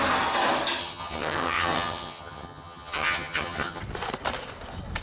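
BMX bike and rider crashing on concrete and metal rails. A sudden loud crash at the start is followed by scraping, then several sharp knocks and clanks from about three seconds in.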